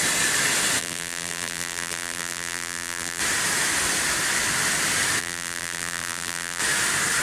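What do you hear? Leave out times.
Märklin H0 model trains running on metal M-track.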